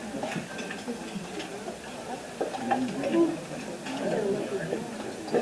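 Low murmur of audience chatter with scattered light clicks and taps as people search under their chairs for small instruments and mallets.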